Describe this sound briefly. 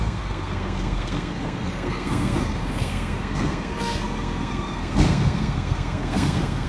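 Diesel garbage truck running as it drives up.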